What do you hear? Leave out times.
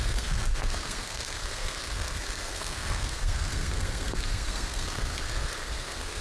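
Steady rain falling on open water, with scattered single drops ticking sharply through the hiss.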